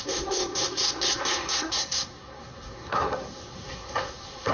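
Aerosol cooking-oil spray can hissing in a rapid string of short bursts, about five a second, into an air fryer basket. Then two sharp knocks, the louder about three seconds in.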